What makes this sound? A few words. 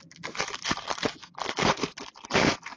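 card pack wrapper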